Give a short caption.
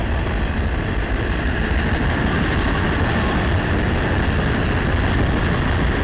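A freight train's boxcars rolling past close by: a loud, steady rumble of steel wheels running on the rails, with no break.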